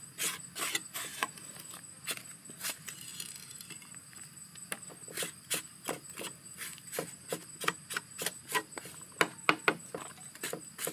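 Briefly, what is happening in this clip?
Large kitchen knife cutting and skinning a raw stingray on a wooden chopping board.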